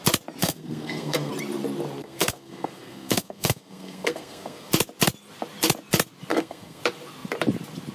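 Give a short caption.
A series of sharp knocks and taps as a glued wooden frame is handled on a wooden workbench.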